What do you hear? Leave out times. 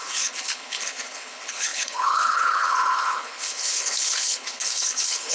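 Paper cut-outs crinkling, rustling and tapping against a sheet of paper as a hand moves them.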